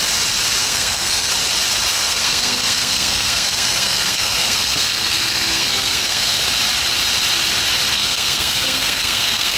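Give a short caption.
Red pyrotechnic torch (Lesli Event Torch Red) burning with a steady hiss.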